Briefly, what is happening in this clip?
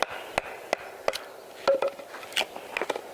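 Batoning: a wooden baton knocks repeatedly on the spine of a Jars Irbis bushcraft knife, driving its D2 steel blade down through a log until it splits.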